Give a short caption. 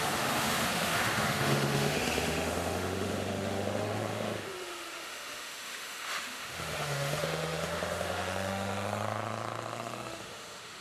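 Scania 164L 480 truck's V8 diesel engine pulling away and accelerating through the gears, its pitch rising in each gear and dropping at each shift.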